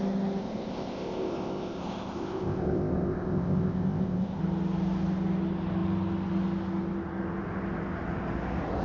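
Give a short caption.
Boeing 767-300ER's jet engines through touchdown and rollout.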